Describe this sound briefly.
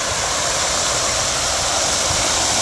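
Water fountain jets spraying and splashing into a wide round basin: a steady rushing hiss that grows gradually louder, over a low rumble.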